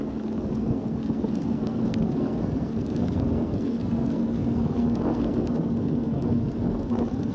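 Wind buffeting a bike-mounted action camera's microphone while riding through a rainstorm, with scattered raindrops ticking on the camera and a steady low hum that comes in shortly after the start.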